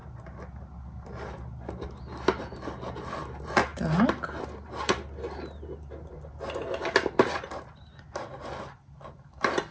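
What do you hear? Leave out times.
Small irregular clicks, taps and rubbing of metal jewellery findings, chain and beads being handled as a bead is fitted onto an extender chain.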